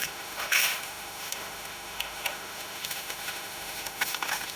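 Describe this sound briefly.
Cardboard boxes and plastic bags handled in gloved hands.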